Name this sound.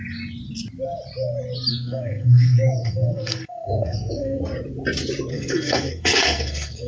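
dove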